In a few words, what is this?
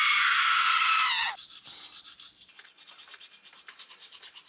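scream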